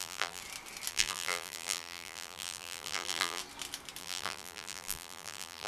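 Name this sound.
kiln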